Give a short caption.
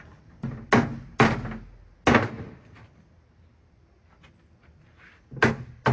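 Rubber mallet blows on a wooden cabinet panel, knocking it loose from the frame.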